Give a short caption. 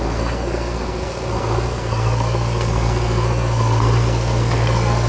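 Diesel engines of a JCB 3DX backhoe loader and a Mahindra 575 DI tractor running with a steady low hum.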